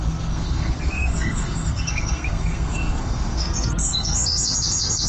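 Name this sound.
songbird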